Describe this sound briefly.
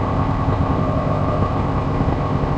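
Royal Enfield Classic 500's single-cylinder engine pulling steadily at cruising speed through a Hitchcock's aftermarket exhaust, heard from the rider's seat.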